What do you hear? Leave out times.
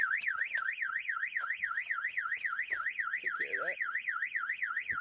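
Pickup truck's car alarm siren going off as the door is opened: a few short beeps.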